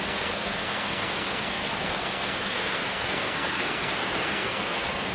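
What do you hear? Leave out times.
A quadcopter's propellers and motors heard through its onboard camera: a steady hiss of rotor wash and wind over the microphone, with a low, steady hum underneath.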